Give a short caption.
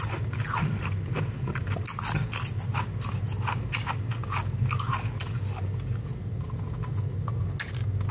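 Powdery frozen ice being bitten and chewed close to the microphone.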